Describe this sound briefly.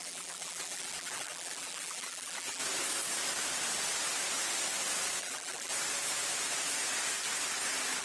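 Heavy rain pouring steadily during a thunderstorm.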